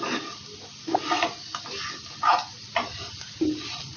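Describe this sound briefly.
Chopped onions and ground spices sizzling in oil in a non-stick frying pan as the tadka for dal is fried.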